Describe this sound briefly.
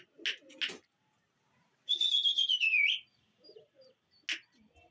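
Loud human whistling in high, warbling and swooping tones, the call a pigeon flier uses to send his flock up and keep it flying.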